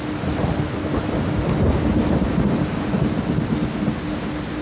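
Steady rain with a roll of thunder that swells about half a second in, is loudest around two seconds and fades by about four seconds. Underneath runs a low tone pulsing about four times a second, a theta-rate pulse.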